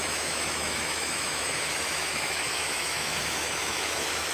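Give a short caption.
Loud playback through a DJ sound system of a noise effect: a dense, rain-like hiss over the whole range.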